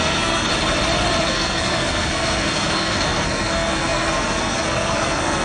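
School bus engine running steadily as the bus drives past.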